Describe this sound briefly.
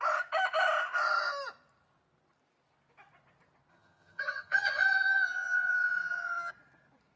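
Roosters crowing.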